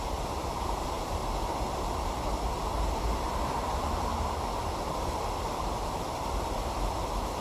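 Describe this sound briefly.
Steady rushing of water pouring over a waterfall, a constant deep rush with no breaks.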